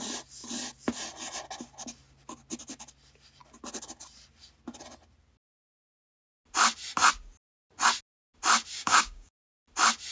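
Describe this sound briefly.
Graphite pencil scratching on paper.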